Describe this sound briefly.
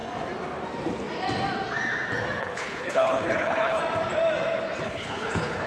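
A basketball bouncing repeatedly on a hardwood gym floor during play, with players and spectators talking and calling out throughout, the whole echoing in a large gym.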